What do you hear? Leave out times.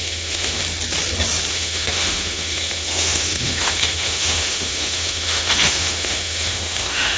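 Chicken pieces and kebab skewers sizzling on a wire grill over hot charcoal, with scattered crackles and pops.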